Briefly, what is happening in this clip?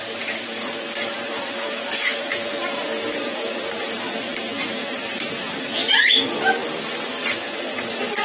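Metal spoon scraping and clinking against a ceramic bowl while stirring a thick chocolate mixture, in scattered faint clicks over a steady low hum.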